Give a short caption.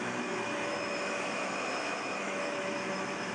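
Dyson DC65 Ball Animal bagless upright vacuum cleaner, with its Panasonic motor, running steadily while being pushed back and forth over carpet, with a constant high whine over the rush of suction.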